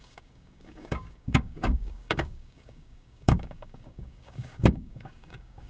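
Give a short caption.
Plastic sun visor knocking and clunking against the cab roof as it is worked into its ceiling mount: a string of irregular sharp knocks.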